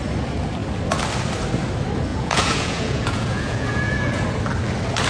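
Badminton rackets striking the shuttlecock in a rally: four sharp smacks, the loudest about halfway through, with a brief squeak of a shoe on the court between the last two, over the steady murmur of a hall crowd.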